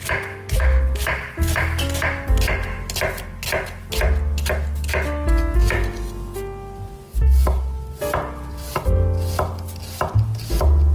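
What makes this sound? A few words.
knife chopping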